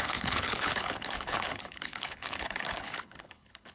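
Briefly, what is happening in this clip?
Crinkly plastic wrapper of a blind-bag vinyl toy crackling and rustling in the hands as it is turned over.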